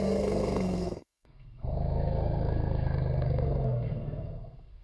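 Asian elephant roaring: two long, loud, low calls, the first ending about a second in and the second, slightly lower and longer, starting about two seconds in and fading away.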